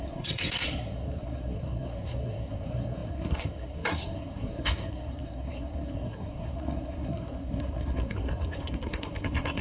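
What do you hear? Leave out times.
Chicken noodle soup simmering in a metal pot on an electric stove, a steady low bubbling.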